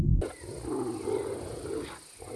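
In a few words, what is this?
wild dog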